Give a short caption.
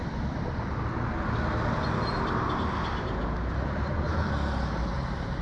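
Steady road traffic on a busy street: the engines and tyres of passing cars, motorcycles and a minibus taxi make a continuous rumble.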